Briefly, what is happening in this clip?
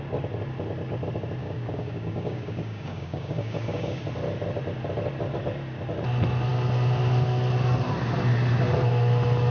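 Tuk-tuk engine running as the open three-wheeler drives along, with road and wind noise.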